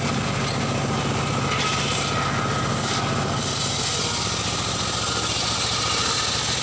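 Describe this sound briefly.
Engine of a homemade circular saw bench running steadily, driving the spinning saw blade.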